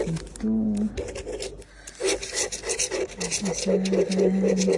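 The edge of a plastic card scraping the latex coating off an instant scratch lottery ticket in rapid back-and-forth strokes. The strokes pause briefly about two seconds in, then resume.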